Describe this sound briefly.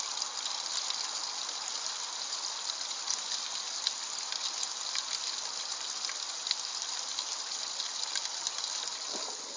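A small cascade of water splashing steadily down a rock face, with many little drips and splashes.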